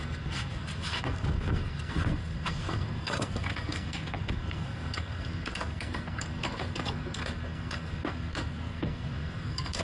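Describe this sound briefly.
Tools and parts being handled on a workbench: scattered clicks, taps and knocks at irregular intervals over a steady low hum.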